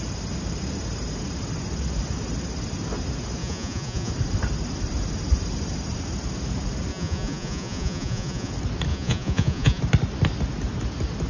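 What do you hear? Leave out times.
Steady, high-pitched insect drone of a summer chorus, with a low rumble underneath.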